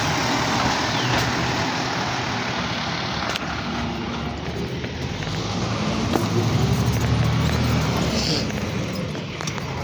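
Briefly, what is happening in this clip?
Automated side-loader garbage truck's diesel engine running as the truck drives past and pulls away down the street.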